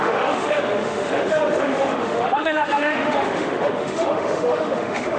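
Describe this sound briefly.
Coaches and spectators shouting over one another in a large sports hall, many voices overlapping throughout. Occasional sharp thuds of kicks and punches landing cut through.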